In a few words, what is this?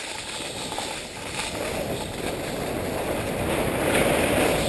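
skiing wind noise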